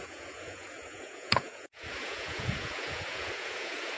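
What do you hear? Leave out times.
River water flowing steadily over a stony bed.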